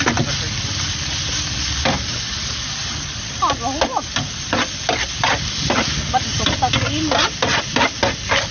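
Stir-fried noodles with bean sprouts, chives and cabbage sizzling steadily on a large flat metal pan, while a metal spatula scrapes and clacks against the pan. The spatula strokes are sparse at first and come quickly from about halfway through.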